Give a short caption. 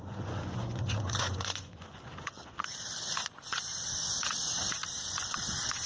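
Lego Technic RC snowmobile driven by two buggy motors through planetary hubs: the motors and gears whine, rising and falling in pitch as it speeds up and slows. Its plastic tracks clatter and crunch through the snow.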